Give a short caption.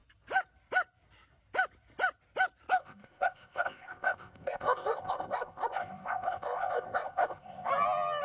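Dogs barking.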